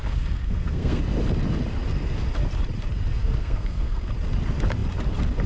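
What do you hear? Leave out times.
Wind buffeting the microphone as a Trek Slash 7 mountain bike rolls down a dirt singletrack, a steady low rumble of wind and tyres on the trail with scattered small clicks and rattles from the bike.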